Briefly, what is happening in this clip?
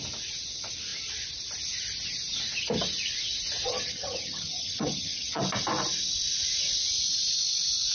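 Cicadas droning, a high-pitched hiss that swells and stops in waves.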